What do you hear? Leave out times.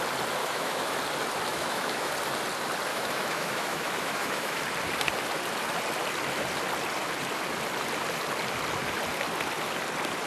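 Snowmelt stream running over rocks between sheets of ice.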